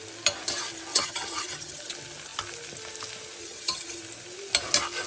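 Chopped red onion sizzling as it fries gently in a small nonstick saucepan, being stirred to brown it. A metal spatula scrapes and clicks against the pan a few times, most around four and a half seconds in.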